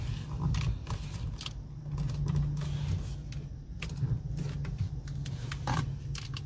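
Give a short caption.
Hand tapping, pressing and knocking on the dashboard top and steering wheel of a 2018 Audi A5 Cabriolet: irregular taps, knocks and clicks, over a steady low hum.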